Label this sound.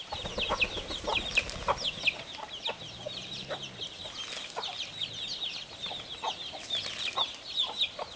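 chicken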